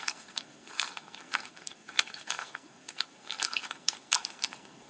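A Witeden 2x3x4 camouflage cube being turned by hand: its plastic layers give off a run of light, irregular clicks and clacks as they rotate.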